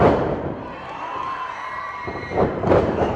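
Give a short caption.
Impacts of a pro wrestling match in the ring.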